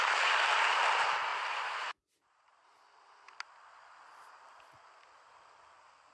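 Model Class 90 electric locomotive running fast on a model railway track: a steady rushing rattle of wheels and motor that cuts off after about two seconds, followed by a much quieter hiss with a single click.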